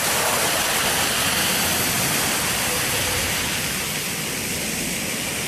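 Steady rushing hiss of escaping steam, even and without pitch or beat.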